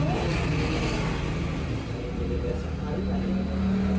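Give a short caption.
An engine running, its speed rising and falling.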